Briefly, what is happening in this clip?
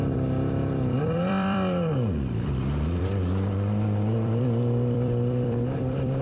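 On-board sound of a micro sprint car's engine running at a steady pitch.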